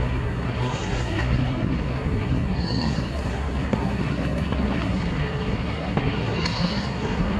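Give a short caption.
Fire burning in a large CAGEDBIRD wood stove: a steady low rush of flame with scattered crackles and pops throughout.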